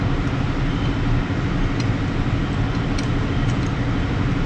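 Steady low hum of shop background noise, with a few faint light clicks as pushrods are set down into the engine's lifters.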